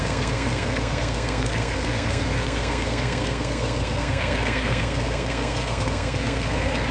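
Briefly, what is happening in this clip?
Pork pieces sizzling and bubbling steadily in oil and thickening sauce in a frying pan.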